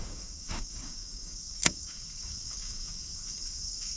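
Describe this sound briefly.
Steady high-pitched insect chorus.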